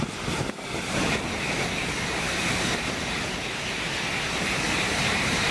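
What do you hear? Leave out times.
Tokaido Shinkansen bullet train passing through a station at high speed without stopping.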